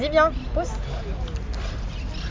Brussels, Place de Moscou, Real Democracy Now Camp
The lawn becomes a garden.
Saint-Gilles, Belgium, 2 June 2011